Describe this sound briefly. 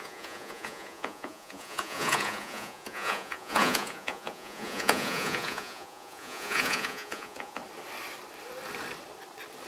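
Plastic building-brick tank model being handled on a wooden table: rubbing and scraping noises with small plastic clicks, in several separate short bursts.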